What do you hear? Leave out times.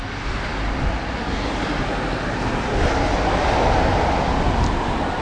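Seafront ambience dominated by wind buffeting the microphone, with road traffic.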